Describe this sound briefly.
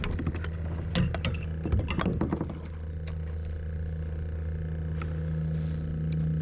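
Boat motor running at a steady pitch.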